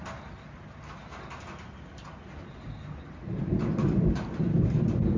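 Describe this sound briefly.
Thunder rumbling.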